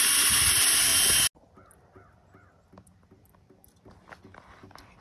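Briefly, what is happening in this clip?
Cordless drill boring a tap hole into a maple tree trunk.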